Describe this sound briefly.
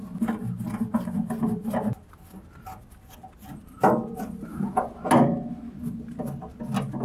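Screws being worked out of the sheet-steel case of an old Sears Craftsman arc welder by hand: a creaking, grating run of rapid clicks.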